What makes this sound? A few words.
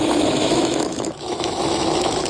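marbles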